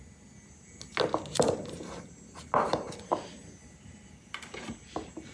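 Small clicks and knocks of gel-polish bottles and brush caps being handled and set down on a table: two short clusters of knocks about a half and two and a half seconds in, then a few faint ticks near the end.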